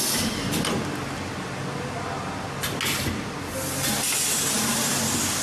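Pneumatic edge-curling machine for round cardboard boxes cycling: a burst of compressed-air hiss at the start, a sharp click about half a second in, two clacks about two and a half seconds in as the rolling head comes down onto the box, and another hiss about three and a half seconds in as it lifts, over a steady machine hum.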